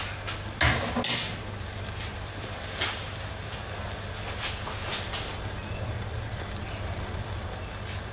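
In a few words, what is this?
spoon in saucepan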